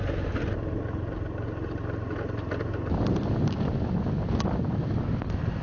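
Motorcycle engine humming steadily under heavy wind buffeting on the microphone while riding along a road; the wind rumble grows louder about halfway through.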